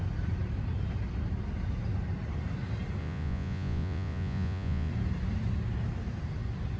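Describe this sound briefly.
Florida East Coast Railway intermodal freight cars rolling past: a steady low rumble of wheels on rail, with a lighter hiss of rail noise above it.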